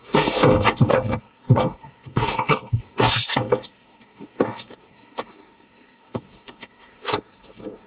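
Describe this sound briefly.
Paper and chipboard pieces being handled and set down on a cutting mat: irregular rustles, taps and knocks.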